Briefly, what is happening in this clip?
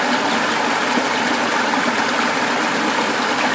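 Small creek running steadily, water rushing over a shallow riffle.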